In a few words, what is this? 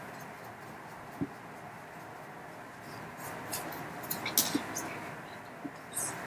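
paintbrush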